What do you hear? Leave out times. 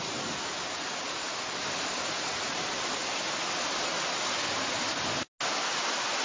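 Heavy rain pouring down steadily in a night downpour, a dense even hiss of rain on the street and ground.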